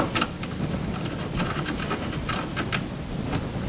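A scatter of faint, irregular metallic clicks as a nut on the cable lug is run down onto the inverter's positive battery terminal stud with a socket driver.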